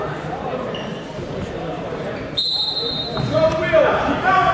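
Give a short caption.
Several people shouting from the sidelines in a large echoing gym during a wrestling bout, with occasional thuds of feet and bodies on the wrestling mat.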